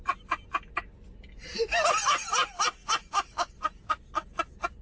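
A man laughing hard in rapid 'ha-ha' bursts, about four to five a second, with a brief lull about a second in and the loudest stretch around two seconds in.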